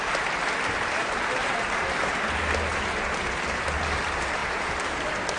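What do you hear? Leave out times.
Concert hall audience applauding steadily, many hands clapping at once.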